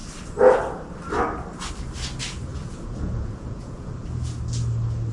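A dog barks twice, about half a second and one and a half seconds in. Faint clicks and a low rumble run underneath; the rumble grows louder near the end.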